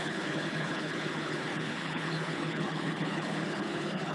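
Sydney Trains OSCAR H-set double-deck electric interurban train departing and rolling past close by, a steady mechanical hum of its motors and roof air-conditioning units.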